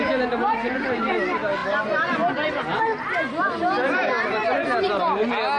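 Several people talking over one another: close, steady crowd chatter.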